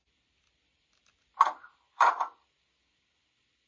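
Recorded cab door of a London Underground battery locomotive (L44) closing, played back as a DCC sound-decoder effect: two sharp clunks about half a second apart, around one and a half seconds in, with a third starting right at the end.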